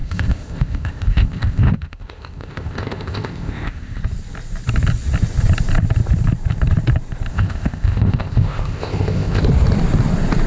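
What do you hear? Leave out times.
Wind buffeting a helmet-mounted camera's microphone as a full-suspension mountain bike descends fast down a rough dirt singletrack, with the rattle and knocks of the bike over bumps.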